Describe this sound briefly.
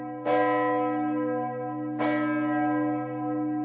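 A single large bronze church bell swinging and rung alone.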